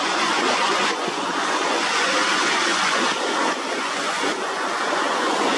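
Surf washing onto a beach: a steady rush of small breaking waves and foam running up the sand.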